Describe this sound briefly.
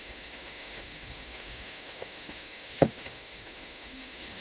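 Beef steak sizzling as it fries in a pan on a portable gas camping stove.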